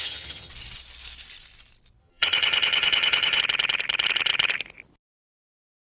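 Plastic LEGO bricks clattering and scattering, fading over about two seconds. After a short gap comes a rapid, even run of clicking for about two and a half seconds as the bricks snap together, and it stops suddenly.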